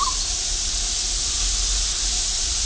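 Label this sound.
chipmunk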